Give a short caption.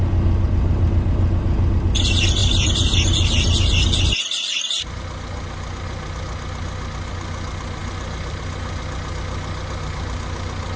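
Old car's engine running with a steady high-pitched squeal over it. The squeal cuts off abruptly and returns in short stretches.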